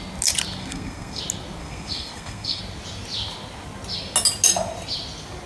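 A metal spoon tapping eggshells and clinking against a china bowl while eggs are cracked: one sharp clink under half a second in and a quick run of clinks near the end. Behind it, a bird gives short falling chirps about twice a second.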